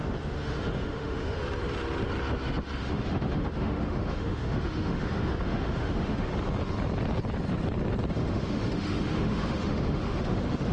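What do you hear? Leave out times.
Wind buffeting the microphone over a Yamaha TDR 125 motorcycle's two-stroke single-cylinder engine while it is ridden.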